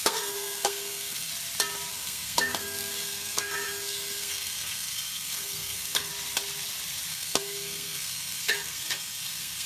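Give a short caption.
Pork and ginger sizzling in a hot wok as they are stir-fried with a metal spatula. The spatula strikes the wok at irregular intervals, giving short ringing clanks over the steady sizzle.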